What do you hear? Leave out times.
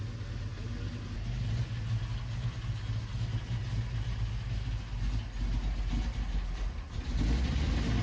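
496 cubic-inch stroker big-block Chevy V8 running at idle, its speed rising and falling a few times with blips of the throttle.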